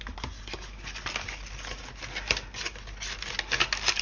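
Clear plastic blister pack of soft plastic fishing lures being handled: faint crinkling with scattered small clicks, busier near the end.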